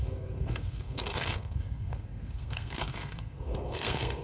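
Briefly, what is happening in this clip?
A bag being handled, crinkling and rustling faintly in several short bursts.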